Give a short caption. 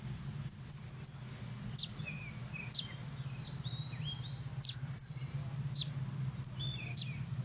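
Caged sunbird (the Indonesian 'kolibri ninja') singing: a fast run of high, thin, sharp notes, quick down-slurred whistles and short rattling trills, over a steady low background hum.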